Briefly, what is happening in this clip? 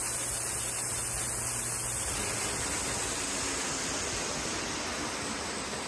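Large electric exhaust fans of a 900 kW bitcoin-mining building running at speed, a loud steady rush of moving air.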